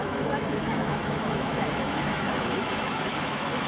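Ikarus 280 articulated bus's diesel engine running steadily as the bus drives slowly past.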